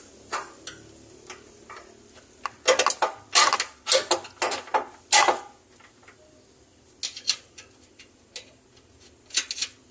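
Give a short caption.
Sharp metallic clicks and knocks of a speedometer drive gear being worked by hand into a Proton Persona's manual gearbox casing.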